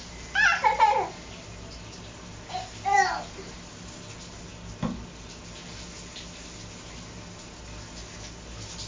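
A toddler babbles twice in short high-pitched bursts in the first few seconds, over a steady rush of running water. There is a single soft knock about five seconds in.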